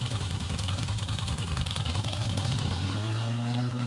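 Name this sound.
motorcycle engine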